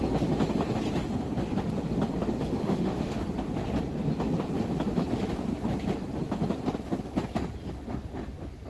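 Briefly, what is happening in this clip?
Two R68A New York City subway trains departing side by side on parallel tracks and passing close by: rapid clickety-clack of wheels over rail joints over running noise.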